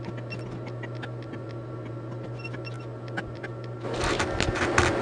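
Steady low electrical hum from bench test equipment, with faint scattered ticks. From about three and a half seconds in, louder rustling and knocking joins in, like equipment being handled.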